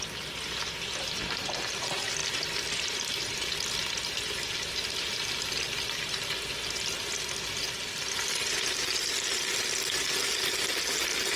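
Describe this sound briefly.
Bone-in, skin-on chicken thighs sizzling in butter in an Instant Pot on its sauté setting as they brown. The sizzle grows louder through the stretch.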